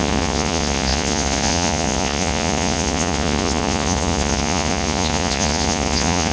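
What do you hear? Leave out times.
Fish fillets frying in oil in a skillet: a steady sizzle with small scattered pops.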